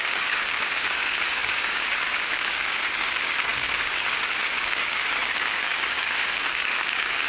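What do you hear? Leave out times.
Audience applauding.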